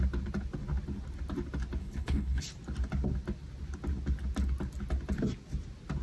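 Pen writing on graph paper over a wooden tabletop: faint, irregular scratches and taps of the pen tip as a label is written.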